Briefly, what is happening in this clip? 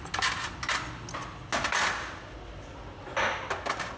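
Brass mainspring barrels from an antique clock movement handled and set down on the workbench: several short clusters of metallic clicks and clinks.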